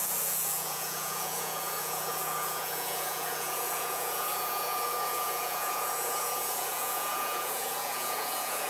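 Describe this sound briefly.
Wood-Mizer portable band sawmill cutting a fir log: the mill's engine running under load and the band blade sawing through the wood, steady throughout. Louder.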